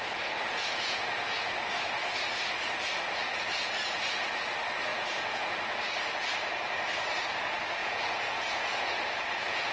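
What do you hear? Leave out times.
Running noise heard inside a Vivalto double-deck passenger coach at speed: a steady rumble and hiss of wheels on rail with light clicks from the track.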